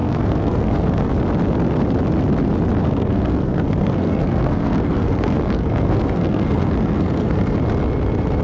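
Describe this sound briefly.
Van Diemen RF01 Formula Ireland single-seater running, its engine mixed with heavy wind buffeting on the microphone. The sound holds steady throughout, without big rises and falls in revs.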